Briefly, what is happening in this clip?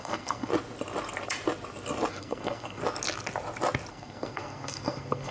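A person chewing and biting food close to the microphone.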